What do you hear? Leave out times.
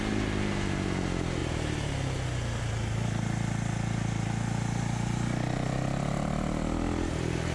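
Husqvarna Vitpilen 401's single-cylinder engine under way, heard from the rider's seat. The revs fall off and climb again several times as the throttle is closed and reopened through a string of bends.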